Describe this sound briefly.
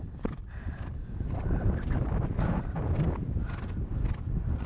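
A horse cantering on grass, its hoofbeats in a steady rhythm heard from the rider's head-mounted camera.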